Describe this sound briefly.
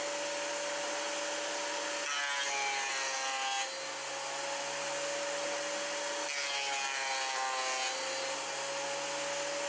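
Makita benchtop thickness planer running steadily.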